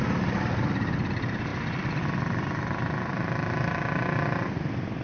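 A motor vehicle engine running steadily, with a higher steady tone over it from about half a second in until near the end.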